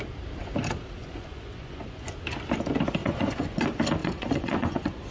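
Steel dipstick scraping and rattling inside its metal dipstick tube as it is pulled out by hand: a quick run of small clicks and scrapes through the middle, the loudest about three and a half to four and a half seconds in.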